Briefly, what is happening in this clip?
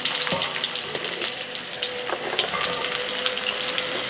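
Sliced onions and chiles frying in hot oil in a large pan, sizzling as they are stirred with a wooden spoon, with scattered clicks and scrapes.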